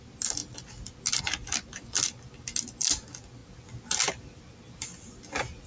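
Irregular small clicks and crackles from a honeycomb beeswax sheet being pinched and rolled tightly around a candle wick by hand, loudest around the middle.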